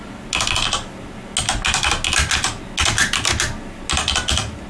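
Typing on a computer keyboard: about five short bursts of quick keystrokes with brief pauses between them.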